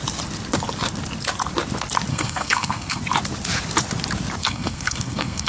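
A person chewing ash-covered bacon close to the microphone: many small, irregular crunches from the gritty ash and char.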